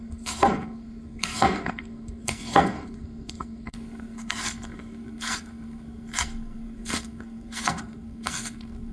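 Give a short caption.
Chef's knife chopping garlic on a cutting board.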